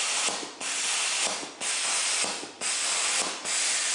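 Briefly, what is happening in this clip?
BestArc BTC500XP plasma cutter's hand torch cutting expanded steel mesh in mesh mode: a steady hiss of the plasma arc and air stream.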